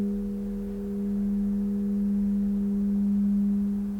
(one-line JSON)
{"title": "Rue de la Vieille Cour, Arcisses, France - Margon -Église Notre Dame du Mont Carmel", "date": "2019-10-17 10:00:00", "description": "Margon (Eure et Loir)\nÉglise Notre Dame du Mont Carmel\nla volée", "latitude": "48.34", "longitude": "0.83", "altitude": "127", "timezone": "Europe/Paris"}